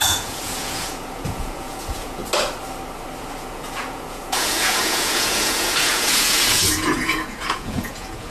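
Household clatter: two sharp clinks, about half a second and about two and a half seconds in, then a steady hiss from about four and a half seconds in for some two and a half seconds, with a few small knocks.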